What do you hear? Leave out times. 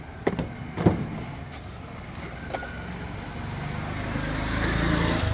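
Road traffic.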